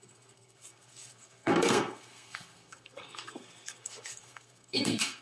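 Handling noises as an SD card is put back into a DSLR camera: a loud short knock-and-rustle about one and a half seconds in, light clicks and scrapes after it, and a second short rustling knock near the end.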